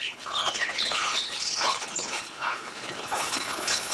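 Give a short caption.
Dog hanging on a tyre and giving short, high-pitched, wavering whines, with scattered knocks and scuffles.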